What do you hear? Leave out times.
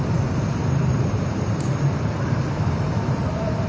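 Steady background noise: a low hum under an even hiss, with no distinct event.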